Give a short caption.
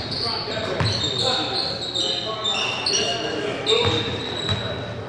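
Basketball bouncing on a hardwood gym floor, with many short, high sneaker squeaks from players cutting and defending, echoing in a large gym.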